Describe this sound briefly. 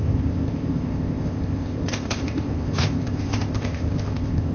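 Steady low hum with a few small clicks and rustles as artificial roses are handled.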